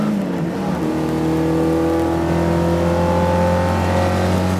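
A classic Alfa Romeo racing car's four-cylinder engine pulling hard under acceleration, heard from inside the cockpit. Its pitch dips once just after the start, then climbs steadily.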